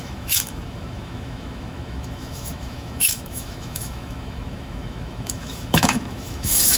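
Two short sharp clicks a few seconds apart from a small hand lighter used to singe the cut ends of grosgrain ribbon, then a louder knock and a brief ribbon rustle near the end as the bow is put down on the cutting mat.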